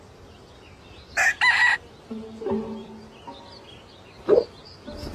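Rooster giving a short, loud crow in two parts about a second in, followed by low clucks and another brief, lower call.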